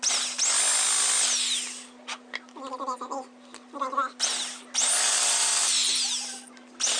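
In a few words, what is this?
electric drill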